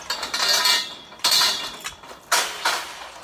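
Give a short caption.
Steel scaffolding being taken apart: repeated sharp metal knocks and clanks, the pipes ringing after the strikes.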